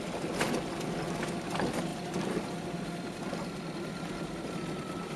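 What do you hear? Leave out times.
A car driving slowly over a rough, potholed gravel road, heard from inside the cabin: steady engine and tyre-on-gravel noise with a few short knocks and rattles as it jolts over the stones.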